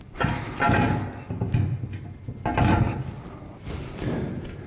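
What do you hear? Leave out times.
Aluminium extrusion profile frame pieces being slid and fitted together: a run of separate metal scrapes and clunks.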